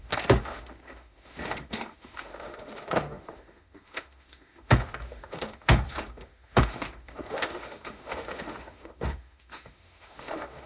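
A heavy wooden beam slammed down again and again onto the broken parts of a hand mixer on a wooden surface: about eight hard thuds at uneven intervals, with plastic and metal pieces rattling between blows.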